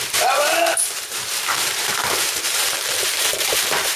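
Plastic air-cushion packaging film crinkling and rustling as a dog paws and tugs at it. There is a short whining vocal sound about half a second in.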